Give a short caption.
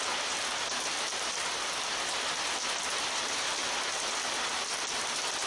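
Steady rain falling, with many individual drops ticking.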